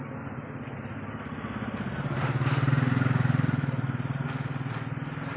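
A motorcycle engine passing by: a low, fast-pulsing hum that grows to its loudest about two and a half seconds in, then fades away.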